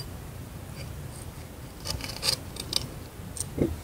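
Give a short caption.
Small, sharp metallic clicks and snips in scattered clusters: thin etched-steel model parts being cut from their sheet with tiny scissors and handled.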